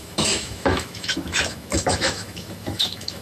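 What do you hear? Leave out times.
Hands rubbing a soy sauce and oyster sauce marinade into a whole raw chicken: irregular wet squelches and smacks of hands on the slick skin.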